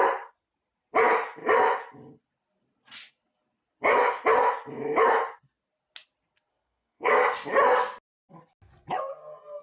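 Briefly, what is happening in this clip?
Beagles barking in quick runs of three or four loud barks with short pauses between the runs.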